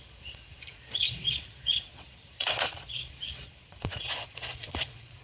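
Small birds chirping in short repeated calls, with a loud quick clatter of hard handling noises about two and a half seconds in and a single sharp click a moment later, from hands working at a plastic backpack sprayer with its engine off.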